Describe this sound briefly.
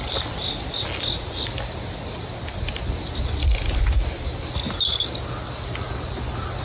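Insects trilling steadily: a continuous high chirring with a pulsing trill just below it. A few soft knocks and thumps come through.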